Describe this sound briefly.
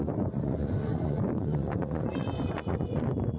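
Wind buffeting the microphone as a Larson Flying Scooters ride tub swings round at speed: a loud, steady rushing.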